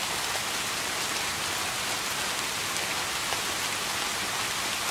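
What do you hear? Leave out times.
Steady heavy rain: an even, unbroken hiss with a few louder drops ticking now and then.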